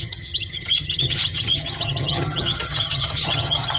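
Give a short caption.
A group of baby chicks peeping continuously, many short high cheeps overlapping, over a steady low hum.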